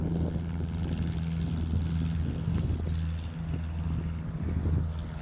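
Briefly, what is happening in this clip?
Single-engine propeller light aircraft on its takeoff run, its piston engine and propeller giving a steady low drone.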